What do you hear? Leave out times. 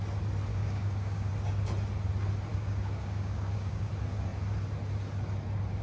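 Steady low hum of a commercial kitchen's fans and extraction, with a few faint ticks of utensils.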